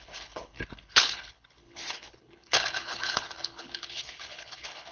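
Paper cupcake liners crinkling and rustling as they are peeled apart from a stack by hand, with one sharp tap about a second in.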